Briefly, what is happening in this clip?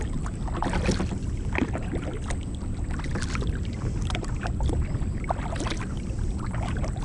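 Kayak paddle strokes.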